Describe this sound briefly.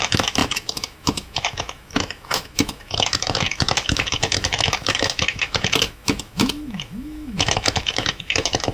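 Happy Hacking Keyboard being touch-typed fast, a dense run of keystrokes broken by a few short pauses, picked up by a smartphone headset microphone.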